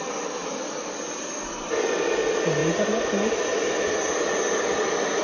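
Handheld electric hair dryer blowing steadily: a rush of air with a thin high whine. It jumps louder about two seconds in.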